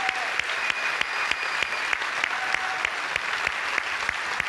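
Congregation applauding, with one close, loud clap standing out at an even pace of about three claps a second.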